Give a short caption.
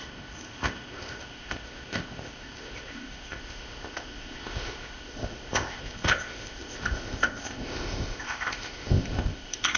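Scattered light metallic clicks and clinks of hands and a small hex key working on a Creality CR-10S 3D printer's aluminium-extrusion frame and its fittings, in short clusters with quieter gaps between.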